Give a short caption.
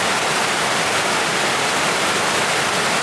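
Waterfall cascading over stepped rock ledges into a pool: a loud, steady rush of falling water.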